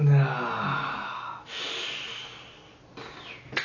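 A man's wordless vocal groan, falling in pitch, followed by a long breathy exhale and a fainter breath near the end.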